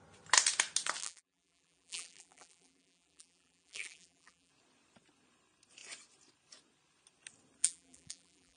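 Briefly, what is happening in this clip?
Thick glossy pigmented slime squeezed and kneaded by hand, giving irregular sharp wet pops and crackles.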